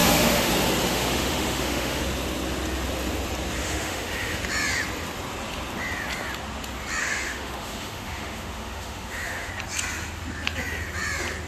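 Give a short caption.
Crows cawing repeatedly over steady street traffic.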